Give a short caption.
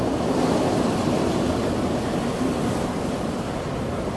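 Ocean waves breaking on a beach.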